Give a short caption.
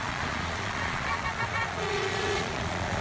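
Highway traffic passing below, tyres hissing on wet pavement.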